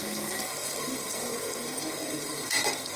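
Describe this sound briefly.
Mathri deep-frying in hot oil in a steel kadhai, a steady sizzling hiss.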